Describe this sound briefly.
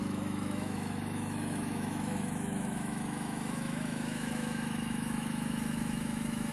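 Walk-behind petrol rotary lawn mower engine running steadily at an even pitch.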